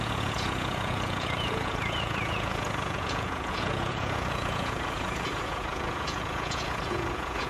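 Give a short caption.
Tractor engine idling steadily.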